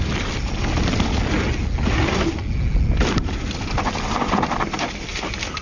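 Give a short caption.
Mountain bike riding fast down a dirt trail: tyres rumbling over packed dirt and dry leaves, the bike rattling and clattering over bumps, with wind buffeting the microphone.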